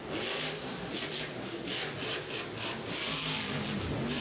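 Son-uva Digger monster truck's supercharged V8 engine revving up and down as the truck is driven hard across the dirt, with repeated short rushes of hiss over it.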